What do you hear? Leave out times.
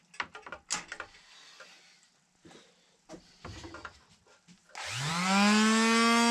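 Scattered knocks and clicks of handling.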